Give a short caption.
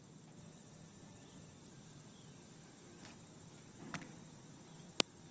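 Football long snap: a soft thud and swish as the ball is snapped back.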